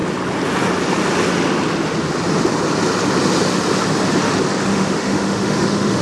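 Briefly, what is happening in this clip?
Wind and choppy river water washing steadily, under the low steady hum of a sailboat's motor running under power.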